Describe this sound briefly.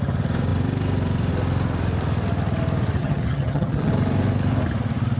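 Off-road vehicle engines, a Yamaha Rhino side-by-side and ATVs, running at low speed with a steady, rapid low pulse.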